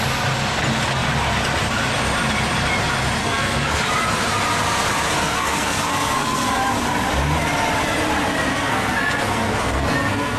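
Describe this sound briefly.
Diesel engines of a Caterpillar 345B L excavator and a Caterpillar articulated dump truck running steadily while the excavator loads the truck.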